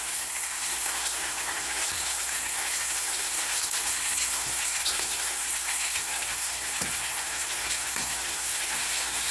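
Thin slices of Japanese sweet potato shallow-frying in oil in a nonstick pan over low-medium heat: a steady, even sizzle with a few faint scattered crackles.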